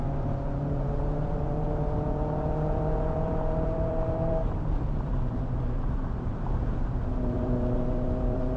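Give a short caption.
ND Mazda MX-5 Miata's 2.0-litre four-cylinder engine and exhaust pulling hard up a grade, heard from the open cockpit over wind and road noise.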